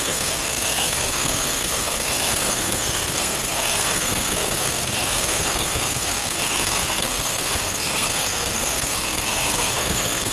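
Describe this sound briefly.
The high-speed motor of a rose engine lathe's cutting frame running steadily, a loud hiss with a high whine, as the machine makes a helical ornamental cut.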